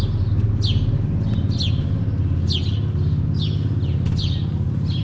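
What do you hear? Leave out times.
A car passes on the street with a low rumble of traffic that slowly fades.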